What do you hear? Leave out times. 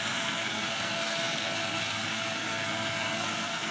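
John Deere R4038 self-propelled fertilizer spreader running as it works across a field, a steady engine drone with a low hum.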